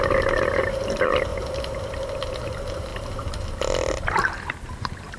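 Muffled underwater sound picked up by a diving action camera as the freediver rises toward the surface: a faint steady hum that fades, broken by a few short gurgling, bubbly bursts, the loudest about four seconds in.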